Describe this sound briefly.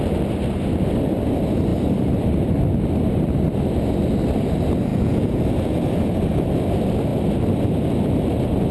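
Loud, steady wind rush buffeting a GoPro's microphone at riding speed.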